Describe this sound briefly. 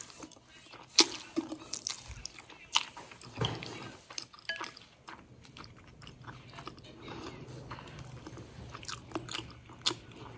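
Close-miked slurping and chewing of wide hand-pulled noodles: wet mouth sounds and many short clicks.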